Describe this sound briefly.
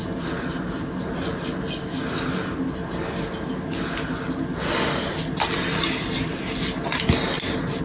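A paintbrush working dye onto cotton floss wrapped around a glass jar.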